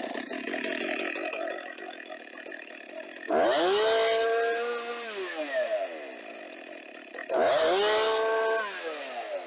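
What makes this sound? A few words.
chainsaw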